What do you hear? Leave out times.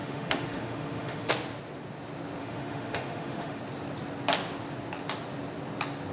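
Window slide tracks being handled and pressed into a window frame: a series of about eight sharp clicks and knocks.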